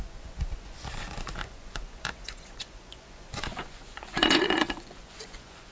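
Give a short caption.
Light clicks and knocks of hands handling an Echo CS-590 chainsaw's plastic housing.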